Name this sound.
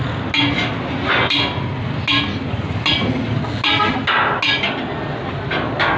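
knocking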